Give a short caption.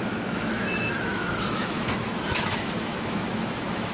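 Steady low hum by a vending machine.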